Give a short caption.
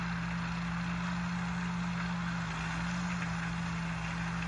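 Heavy engine running steadily at a constant speed: a deep, even drone that does not change.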